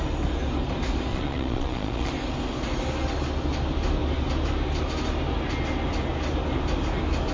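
Steady low rumble of a car driving, road and engine noise heard from inside the cabin, with a scatter of faint ticks.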